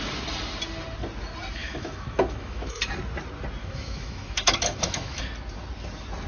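Long-handled socket ratchet worked on a suspension bolt, giving scattered clicks and a quick cluster of ticks about four and a half seconds in, over a steady low hum.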